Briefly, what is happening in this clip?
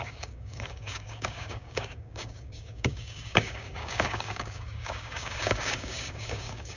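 Paper and card being handled on a cutting mat: scattered rustles, slides and light taps.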